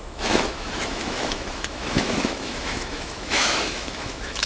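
Rustling and handling noises from gloved hands and a winter jacket working fishing gear over an ice hole: a few short swishes with scattered small clicks.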